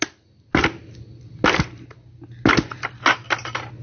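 A 5-gallon plastic bucket of sugar being shaken and knocked down to settle the sugar: about four sharp knocks, roughly a second apart.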